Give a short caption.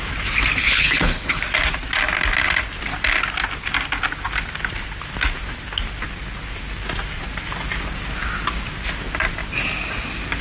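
Playing cards being shuffled and handled on a table.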